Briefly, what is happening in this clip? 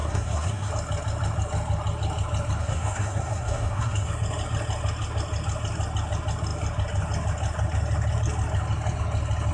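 New Holland combine harvester's diesel engine running steadily while its unloading auger pours rice grain into a truck, a constant low hum with an even mechanical hiss over it.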